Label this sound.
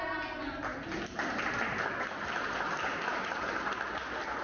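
applause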